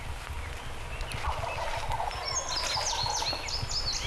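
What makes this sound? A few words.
turkey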